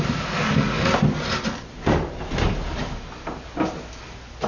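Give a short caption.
Irregular knocks and clunks of an over-the-range microwave being unbolted and lifted down off its wall-mounting bracket under the cabinets.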